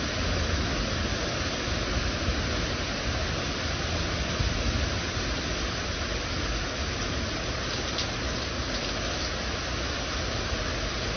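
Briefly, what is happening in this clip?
Heavy downpour of rain, a dense steady hiss, with a low rumble that swells and fades underneath.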